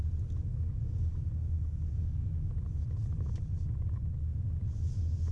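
Steady low rumble inside the cabin of a W177 Mercedes-Benz A200 on the move: engine and road noise from the car.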